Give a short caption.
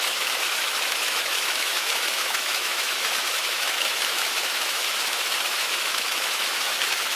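A small waterfall, a thin stream of water splashing steadily down a mossy bank, making an even, unchanging splashing sound.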